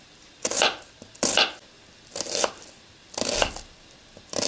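Kitchen knife slicing through an onion onto a wooden cutting board: six separate cuts about a second apart.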